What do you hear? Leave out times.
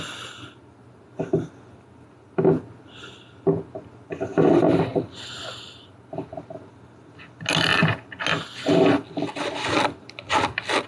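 Handling noises from sculpting clay on a glass bottle: a sculpting tool rubbing and scraping, and the bottle and tools knocking on a wooden tabletop.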